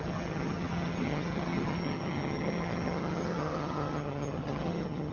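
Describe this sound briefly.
Street traffic.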